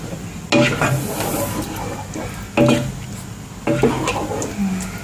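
Wooden spoon stirring chicken pieces in a thick curd gravy in a non-stick pan, scraping the pan, with three sharper knocks against it about a half, two and a half and three and a half seconds in.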